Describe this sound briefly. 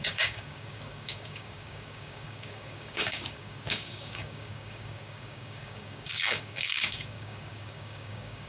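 A smartphone's boxed accessories and packaging handled up close: scattered clicks, taps and short rustles of plastic and cardboard.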